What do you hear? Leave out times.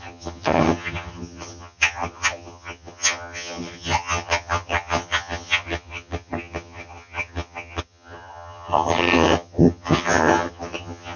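Close-miked chewing and crunching of food, many short crisp bites and chews in quick succession.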